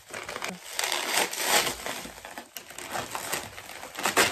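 Bubble wrap crinkling and crackling as it is handled and pulled off a parcel. It is loudest about two seconds in and again briefly near the end.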